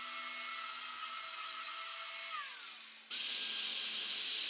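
A corded power tool runs with a steady whine as it opens up the end of a hollow 3D-printed PLA frame part, then winds down, falling in pitch, about two and a half seconds in. A little over three seconds in, a cordless drill starts with a higher steady whine, drilling into the end of another PLA part. It stops suddenly near the end.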